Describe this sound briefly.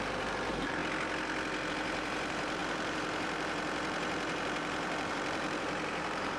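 New Holland C232 compact track loader's diesel engine running steadily.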